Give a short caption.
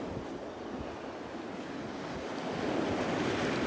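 Ocean surf breaking and washing up a black-sand beach, rising and falling in slow swells as the waves come in, with some wind on the microphone.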